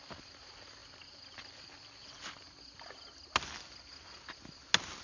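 Two sharp snaps a second and a half apart in the second half, as young cassava leaf stalks are broken off by hand, over the steady high trill of crickets.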